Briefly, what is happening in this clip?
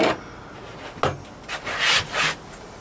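Casting sand being worked into a sand-casting flask by hand and with a spoon: irregular scraping and dull knocks.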